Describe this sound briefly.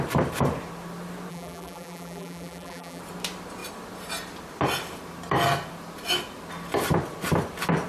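Kitchen knife mincing fresh garlic on a wooden cutting board: rapid, steady knocks of the blade on the wood.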